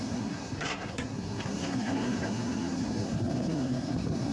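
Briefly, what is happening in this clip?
A JCB 3DX backhoe loader's diesel engine runs under hydraulic load as the backhoe digs and swings its bucket, the engine note wavering and returning as the load changes. Sharp knocks and clanks of the bucket and stones come now and then.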